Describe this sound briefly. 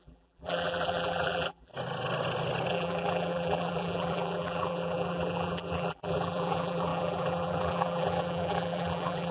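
Scroll saw running steadily, its blade cutting a ring free from a pine bowl blank.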